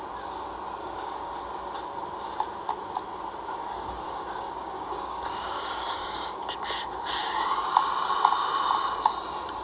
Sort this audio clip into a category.
Sound effects > Human sounds and actions